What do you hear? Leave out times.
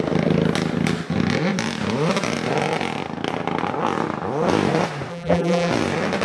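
Rally cars passing flat out, engines revving hard through gear changes.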